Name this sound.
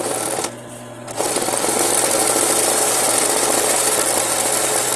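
sewing machine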